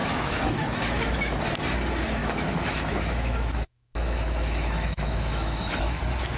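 Heavy diesel truck engine, a Cummins N14, running loud under load as the truck pulls past close by. There is a deep steady rumble with a thin high whistle above it, and a brief dropout about three and a half seconds in.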